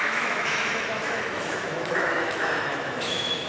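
Table tennis ball clicking sharply off the bats and table a few times as a serve is played and returned, over a background of voices.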